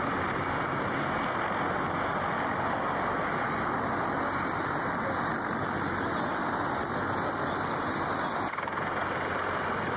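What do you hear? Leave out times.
Steady rotor and engine noise of a CH-53 heavy-lift helicopter overhead, with wind on the microphone.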